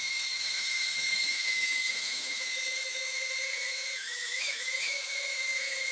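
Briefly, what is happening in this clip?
Makerfire Armor Blue Bee 65 mm micro racing quadcopter in flight: its tiny motors and propellers give a steady high-pitched whine that wavers briefly in pitch a few times.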